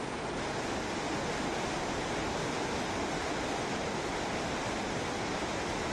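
Floodwater rushing with a loud, steady, unbroken roar.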